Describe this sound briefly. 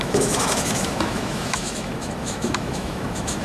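Black marker pen writing on a sheet of paper on a table: short strokes scratching and rubbing across the paper.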